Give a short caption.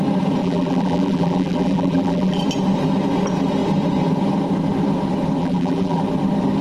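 A loud, steady mechanical hum made of several fixed tones that never changes, with a few faint clinks of a metal spoon against a glass jar.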